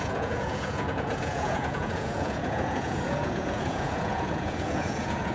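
Indistinct chatter of many voices over a steady background rumble.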